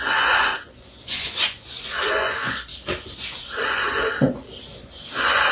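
Hand-pump vacuum oil extractor drawing engine oil up its tube from a lawn mower's crankcase through the dipstick tube, with faint hissing slurps of air and oil that come and go.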